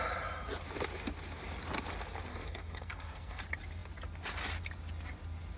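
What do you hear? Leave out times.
Takeout food wrappers rustling and small eating and handling sounds inside a car, over a steady low hum.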